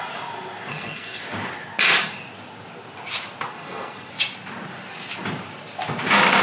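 A single sharp knock about one and a half seconds in, followed by a few light clicks and a short burst of rustling near the end.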